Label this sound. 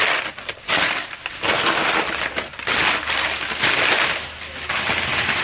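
plastic bag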